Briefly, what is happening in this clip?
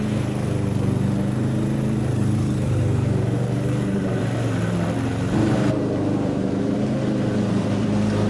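Dixie Chopper Zee 2 zero-turn riding mower running steadily, its engine and blades cutting through thick, month-overgrown grass. The engine note wavers slightly up and down as it works under the load.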